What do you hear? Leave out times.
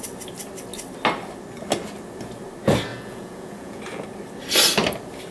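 Kitchen clatter: utensils tapping and clinking against a pan and dishes in scattered single knocks, about fifteen of them at irregular gaps, over a faint steady hum.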